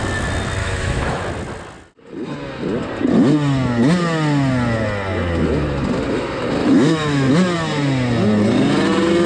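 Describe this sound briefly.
A 125 cc motocross bike's engine ridden hard, heard close up from the bike. It revs up in quick rising sweeps and drops back on shifts and off the throttle, over and over.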